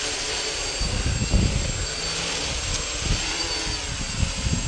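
Small 3D-printed FPV quadcopter in flight, its electric motors and propellers whining, under an irregular, gusty low rumble on the microphone.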